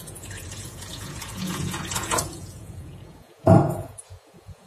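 Water poured from a steel vessel into a pot of soaking rice flakes, splashing for about three seconds and then tailing off. A short, sharp knock follows about a second later and is the loudest sound.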